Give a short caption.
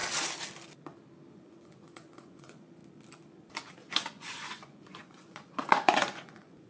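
Smartphone packaging being handled.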